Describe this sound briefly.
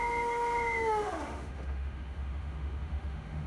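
Hyster E30HSD electric stand-up forklift's hydraulic pump motor whining as the fork lever is worked. It winds up, runs steadily and winds down.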